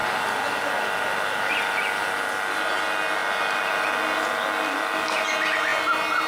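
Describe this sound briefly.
Birds chirping.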